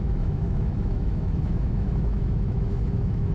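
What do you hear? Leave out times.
Airbus A320 cabin noise from a seat over the wing while the airliner rolls on the ground after landing: a steady engine rumble with a steady hum above it.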